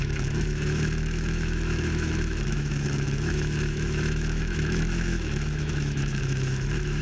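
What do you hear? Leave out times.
Dirt bike engine heard from on board while riding a trail, its pitch rising and falling as the throttle is opened and closed.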